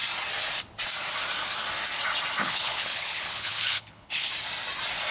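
Aerosol can of brake and parts cleaner spraying in long hisses onto a brake disc and caliper. The spray stops three times for a fraction of a second: at the start, about half a second in, and about three and a half seconds in.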